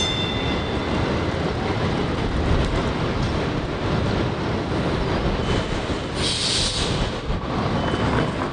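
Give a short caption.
PCC streetcar rolling along street-running rails amid city traffic.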